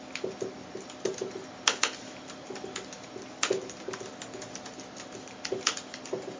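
Marker writing on a whiteboard: a quick, irregular run of short squeaks and taps as each stroke is drawn, with a few sharper clicks now and then.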